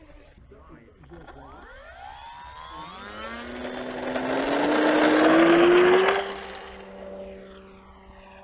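Radio-controlled model plane's propeller motor, a whine rising steadily in pitch and loudness over a few seconds, then cutting off abruptly about six seconds in. Steady lower tones carry on after.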